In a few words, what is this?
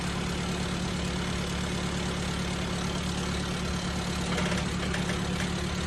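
tractor engine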